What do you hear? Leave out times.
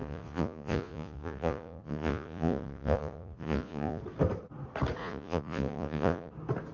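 Skateboard with Independent Stage 4 trucks grinding a concrete curb: metal trucks scraping along the edge, wheels rolling on concrete, and a busy run of clacks and impacts as the board hits and leaves the curb.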